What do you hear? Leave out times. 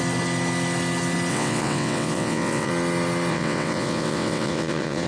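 Gravity-feed paint spray gun hissing as it sprays paint onto a metal tractor part, over a steady, even machine hum with no change in pitch.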